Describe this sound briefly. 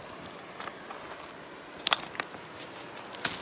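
Footsteps on loose river stones and gravel, with a few sharp clacks of rock on rock.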